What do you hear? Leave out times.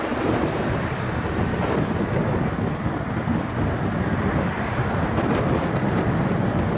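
Steady road and wind noise of a car driving at speed, with a few brief swells along the way.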